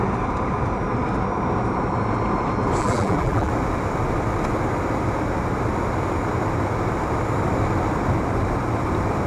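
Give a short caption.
Car driving along the road: steady tyre and engine noise heard from inside the cabin.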